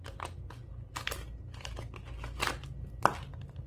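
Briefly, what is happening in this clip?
Slime being kneaded, stretched and pressed by hand, giving sticky clicks, pops and crackles in irregular clusters.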